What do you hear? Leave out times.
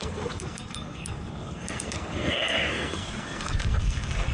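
A fish in a landing net being hauled out of the water onto the bank: water splashing and draining from the mesh, with scattered clicks and knocks from the net and its handle.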